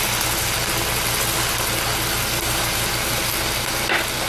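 Pork steaks sizzling on a hot griddle: a steady frying hiss with a few small ticks and one sharp crack about four seconds in.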